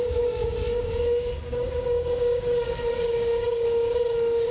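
A long, steady horn note over a low rumble, cutting off suddenly just before the end.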